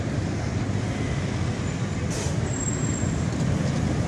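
City street traffic: a steady mix of motor scooter and car engines passing close by. About two seconds in there is a short hiss, followed by a brief high squeal.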